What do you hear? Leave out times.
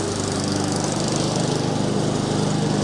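Gasoline walk-behind push mower's engine running steadily while cutting grass.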